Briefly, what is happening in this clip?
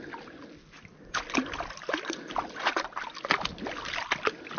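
Water splashing and dribbling.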